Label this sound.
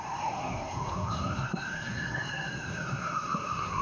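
siren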